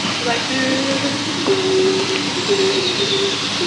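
A person softly humming a slow tune of held notes that step up and down in pitch, over faint outdoor background hiss.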